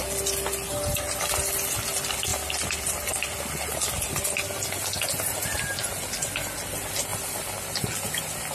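A fresh batch of batter-coated chicken pakoda deep-frying in hot coconut oil in a cast-iron kadai: a steady sizzle with many small crackles and pops.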